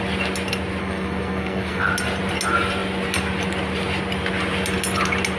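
Metal buckles of a safety harness clicking and clinking as its waist and leg straps are fastened and tightened, with a few sharp clicks spread irregularly through, over a steady low hum.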